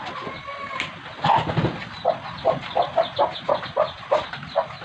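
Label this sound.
machete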